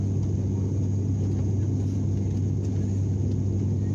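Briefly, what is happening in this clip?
Turboprop airliner engines and propellers droning inside the cabin in cruise: a loud, steady, deep hum with a strong low tone.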